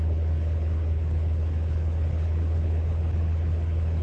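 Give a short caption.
Steady drone of a single-engine light aircraft's piston engine and propeller heard from inside the cockpit: a low, even hum that holds the same pitch and level throughout.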